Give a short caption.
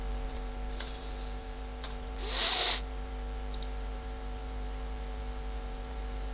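A few separate computer keyboard and mouse clicks over a steady electrical hum.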